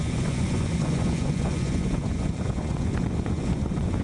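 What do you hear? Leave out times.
Quadcopter drone's propeller motors humming steadily.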